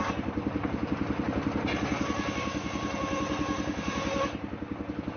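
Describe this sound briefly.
Petrol-engine-driven table circular saw running steadily while its blade rips a log into boards. The hissing cutting noise comes and goes with each pass through the wood, over a steady engine drone.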